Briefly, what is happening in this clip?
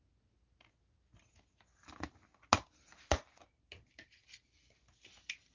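Plastic DVD case being handled and snapped shut: rustling and scraping.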